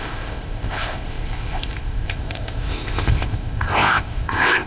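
Near quiet, then two short rasping scrapes near the end, about half a second apart: a small blade slitting the plastic shrink wrap on a sealed trading-card box.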